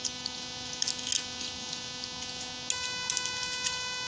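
Light metallic clicks of thin titanium pot-stand plates being slid and seated into each other's slots: a few small clicks about a second in and two sharper ones near the end. A faint steady electrical hum lies underneath.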